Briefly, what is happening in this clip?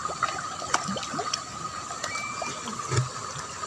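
Common carp and Nile tilapia feeding at the pond surface on floating feed: many small irregular splashes and sucking pops from the crowding fish, over a steady high drone.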